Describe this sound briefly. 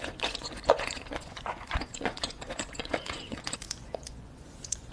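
Close-miked chewing and biting of raw octopus: dense, irregular mouth clicks and crunches.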